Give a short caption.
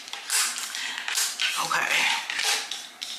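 Tarot cards being handled.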